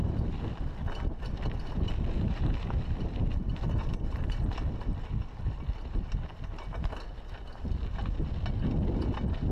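Raleigh Ascent 26 mountain bike riding over a rough, gravelly dirt road: tyres crunching and the bike rattling in many quick, irregular knocks over a steady low rumble.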